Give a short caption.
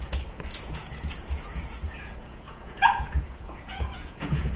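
Min pin/jack russell cross puppy play-fighting with a kitten.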